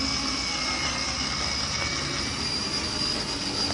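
Battery-powered ride-on toy motorcycle running: its small electric motor gives a steady whir and whine while the plastic wheels roll over concrete.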